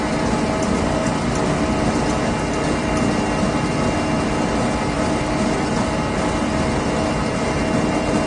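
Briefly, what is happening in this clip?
John Deere tractor's diesel engine running steadily at low revs, driving the mobile apple press through its hoses.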